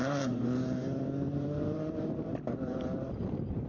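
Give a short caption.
Ford Fiesta rally car engine revving hard, its pitch climbing and dropping again and again with gear changes and lifts, and wavering in places. The sound changes abruptly a few times.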